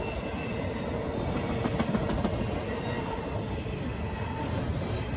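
Intermodal freight cars of a fast CSX train passing at speed, a loud steady rumble of steel wheels on rail with a faint steady ringing tone. A few clicks come about one and a half seconds in.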